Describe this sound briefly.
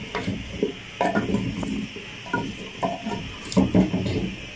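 Wooden spatula stirring a thick mutton curry in an earthenware handi, scraping and knocking irregularly against the clay pot, over a steady hiss.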